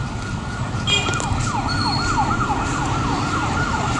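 A siren sounding in quick falling sweeps, about three a second, starting about a second in, over a low steady rumble of traffic.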